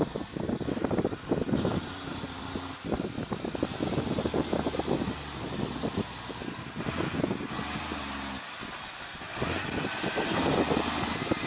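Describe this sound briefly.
Loaded log truck's diesel engine running as it drives up and past on a rocky gravel road, its pitch stepping up and down.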